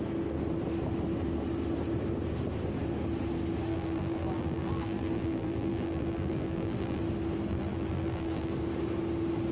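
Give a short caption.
A boat's engine running steadily with a constant hum, over the rush of its wake and wind buffeting the microphone.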